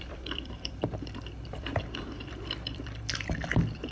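Close-up chewing of soft food, with small wet mouth clicks. Near the end a metal fork clicks against the plastic food container.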